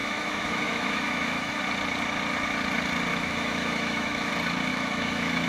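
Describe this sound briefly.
Corded electric jigsaw running steadily as its blade cuts through a plywood sheet.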